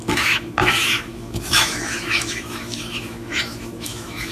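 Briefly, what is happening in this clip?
Wooden spoon stirring a thick butter-and-flour roux in a nonstick frying pan: soft, irregular wet scraping and squelching.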